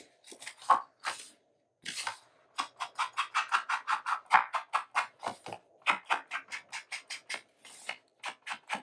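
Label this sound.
ink blending tool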